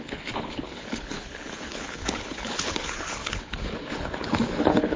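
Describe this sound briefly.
Mountain bike riding over a rough dirt trail: tyres rolling on dirt, with frequent small clicks and knocks from the bike rattling over bumps.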